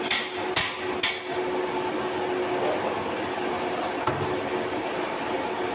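Three sharp, ringing hammer blows on a steel frame, about two a second, ending a run of strikes. A steady hum and a dull knock or two follow.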